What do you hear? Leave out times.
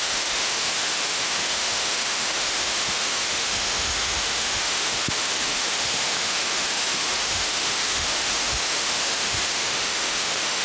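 Steady rain falling on leaves and the trail, an even hiss that shifts slightly in level a few times.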